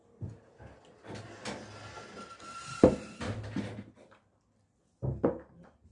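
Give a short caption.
Tableware being handled on a table: a few short knocks and clatters of plates, bowls and a plastic cup.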